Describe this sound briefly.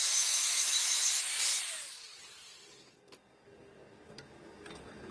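Angle grinder with a thin disc cutting into a threaded steel bolt held in a vise: a steady motor whine over the hiss of disc on metal.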